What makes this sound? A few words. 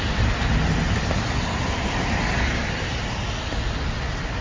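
car traffic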